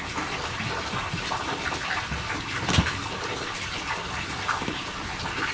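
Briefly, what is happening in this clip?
Kitchen tap running steadily into a sink during dishwashing, with scattered clinks and knocks of dishes.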